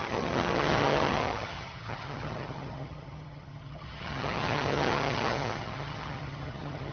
Sound of the waves
Zoom H2n MS+XY
福建省 (Fujian), Mainland - Taiwan Border